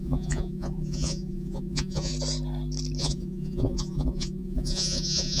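Close-miked chewing and wet mouth sounds of a person eating rice and flatbread, with scattered sharp clicks and smacks, the sharpest about 3.5 s in. A steady low hum runs underneath.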